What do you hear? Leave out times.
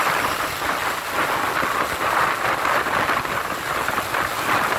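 Wind noise on the microphone mixed with road and traffic noise from a vehicle driving along a highway: a steady rushing hiss that swells and fades.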